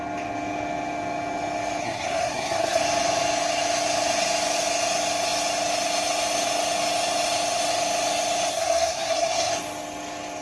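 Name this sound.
drill spindle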